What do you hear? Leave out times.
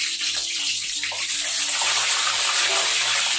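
Boiled, peeled eggs frying in hot refined oil in a kadhai: a loud, steady sizzle of the oil around them.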